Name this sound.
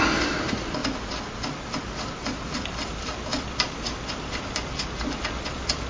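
nut on thread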